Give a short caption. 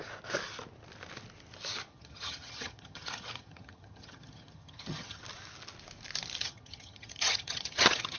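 A cardboard Panini Mosaic basketball mega box being torn open by hand and its pack wrappers ripped and crinkled, in irregular tears and rustles.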